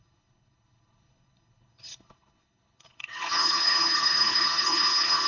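Bench drill press motor starting up a little over two and a half seconds in and then running at a steady speed with a whine, its bit set over a pin-hole mark on a steel knife tang.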